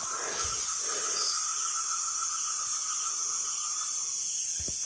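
Low, steady background hiss with a few faint high steady tones, and two soft clicks near the end.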